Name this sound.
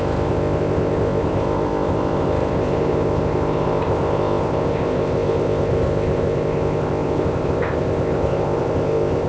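engine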